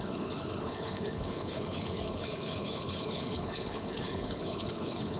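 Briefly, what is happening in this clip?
Minced garlic sizzling and crackling in hot oil in a steel wok, stirred with a metal ladle.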